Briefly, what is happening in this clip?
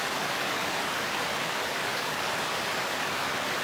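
Heavy rain falling steadily on leafy garden plants and grass: a dense, even hiss.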